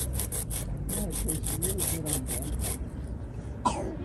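A new Kool-Stop rubber rim-brake pad scraped rapidly back and forth on a concrete sidewalk, about six strokes a second, stopping about three seconds in. The pad's face is being scuffed on the concrete in place of sandpaper.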